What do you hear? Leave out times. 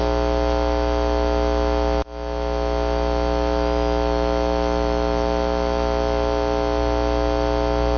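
Steady electrical mains hum with a buzz of many overtones in the recording's audio feed.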